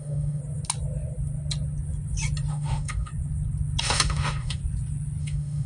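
Boiled blue crab shell being cracked and picked apart by hand: scattered sharp clicks and snaps, with a louder burst of cracking about three and a half seconds in, over a steady low hum.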